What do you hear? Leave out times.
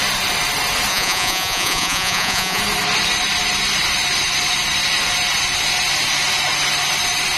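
Sawmill saw running steadily while a squared red meranti log is fed through it, a continuous mechanical sawing noise.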